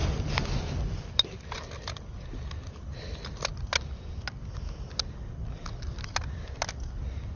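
Metal pliers clicking and jingling against a swimbait's hooks as the lure is worked out of a bass's mouth: a scatter of sharp, irregular clicks, the loudest about one and a half seconds in, over a low rumble of handling noise.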